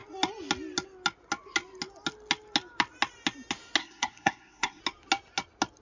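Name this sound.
knocking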